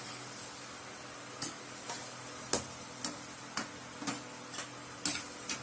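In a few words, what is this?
spatula in pan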